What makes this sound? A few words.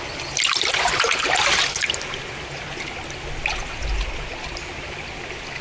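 water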